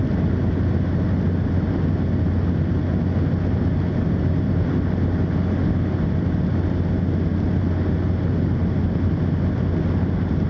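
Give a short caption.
North Wing ATF ultralight trike's engine and pusher propeller running steadily in flight: a constant low drone with a thin steady higher tone over it, mixed with wind rushing over the microphone.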